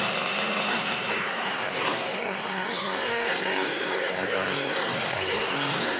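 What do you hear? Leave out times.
A few separate knocks on brick from a hand hammer.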